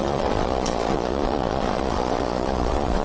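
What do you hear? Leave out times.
Steady city noise: a continuous low rumble of passing road traffic.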